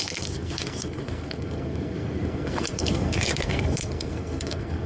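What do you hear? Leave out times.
Plastic wrapper of a Jack Link's beef steak strip crinkling as it is handled and peeled back from the jerky, in irregular sharp crackles.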